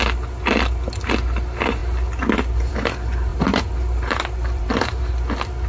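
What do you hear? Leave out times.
A dried banana chip being bitten and chewed.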